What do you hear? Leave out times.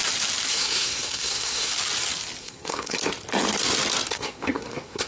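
Squelching, crackling and tearing as a red, sticky food is squeezed and pulled apart by hand.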